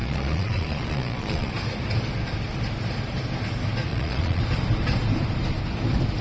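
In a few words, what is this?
car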